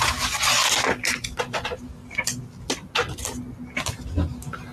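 Hands folding a pair of stretchy leggings on a cloth-covered table: soft rustling of the fabric, with scattered light clicks and taps.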